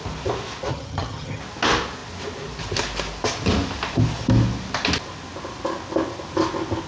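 Plastic blender jar being handled: a string of knocks and clicks as it is lifted off its motor base and set about, the loudest knock about halfway through, then thick blended nut milk pouring from the jar into a ceramic bowl near the end.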